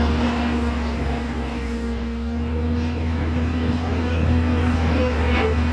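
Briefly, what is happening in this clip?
Bobcat compact track loader's diesel engine running steadily under throttle.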